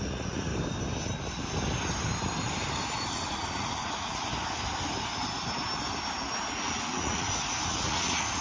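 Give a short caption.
Airbus EC120B Colibri's Turbomeca Arrius 2F turboshaft starting up.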